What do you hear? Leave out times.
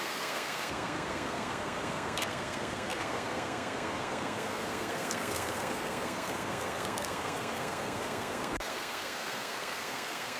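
Steady rushing of running water, like a nearby stream, whose tone shifts abruptly several times. A few sharp crackles from the wood campfire sound over it.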